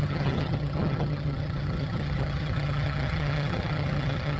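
Semi truck's diesel engine running steadily, heard from inside the cab while driving, with a steady low hum under it and a few rougher knocks in the first second.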